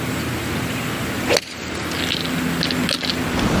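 Golf iron striking the ball: one sharp crack of a tee shot about one and a half seconds in.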